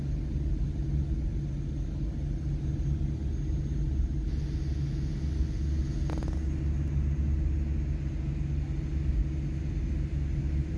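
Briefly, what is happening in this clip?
Engine running at a constant speed: a steady, loud low drone with an unchanging hum.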